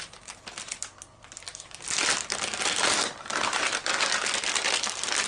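Plastic bag of grated cheese crinkling and rustling as it is handled and opened, faint at first and loudest from about two seconds in until shortly before the end.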